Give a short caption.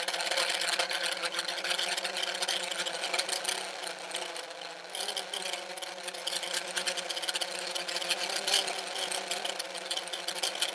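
Armattan CNC 355 quadcopter's electric motors and propellers whining, recorded from the camera on the quad, the pitch wavering as the throttle changes.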